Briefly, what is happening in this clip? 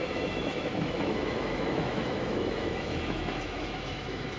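Level-crossing mechanical bells ringing rapidly and without pause.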